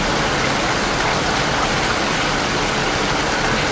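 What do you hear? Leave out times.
Steady rain falling, an even hiss with no thunder.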